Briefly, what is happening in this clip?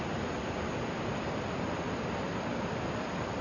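Dudhsagar Falls in heavy flow: a steady rush of falling water.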